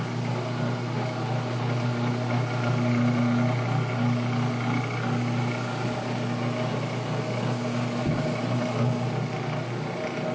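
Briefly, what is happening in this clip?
Rotary floor machine running as it is walked across the carpet scrubbing it: a steady motor hum with an even tone.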